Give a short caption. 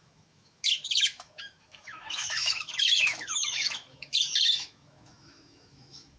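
Budgerigars chattering and squawking.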